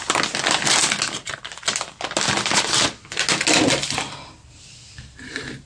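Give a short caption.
A paper tissue crumpled and rustled in the hands.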